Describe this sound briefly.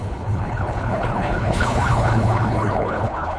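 Street traffic noise with a low engine rumble, growing louder throughout.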